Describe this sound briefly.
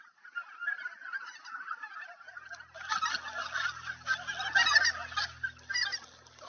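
A large flock of wild geese, mostly greater white-fronted geese, calling continuously in an overlapping chorus of high yelping honks.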